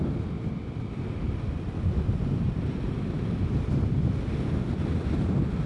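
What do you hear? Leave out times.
Wind rushing and buffeting over a helmet-mounted microphone while riding a scooter at road speed.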